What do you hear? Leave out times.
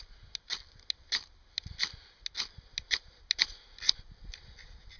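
Ferro rod fire starter scraped again and again with a metal striker to throw sparks into a tinder bundle of newspaper and dry grass: quick sharp scrapes in bursts.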